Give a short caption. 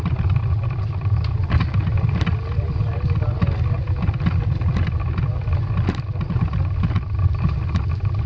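Wind buffeting the microphone over the rumble of a bicycle riding on brick paving.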